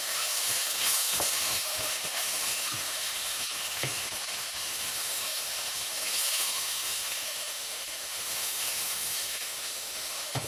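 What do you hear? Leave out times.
Chopped onions and tomatoes sizzling steadily as they fry in oil in a stainless steel pot, stirred with a wooden spoon and a metal spoon. A few light clicks come from the spoons against the pot.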